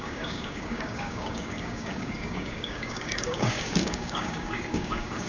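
Aquarium water trickling and dripping steadily, the kind of sound a filter's outflow makes as it falls into the tank. From about halfway through, a few sharp clicks and knocks of handling sound over it.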